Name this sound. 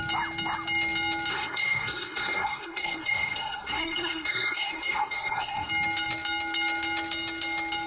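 crossing bell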